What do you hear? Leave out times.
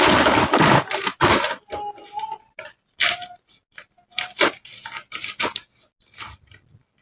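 Plastic packaging bags crinkling and rustling as they are handled and torn open. The sound comes in repeated bursts.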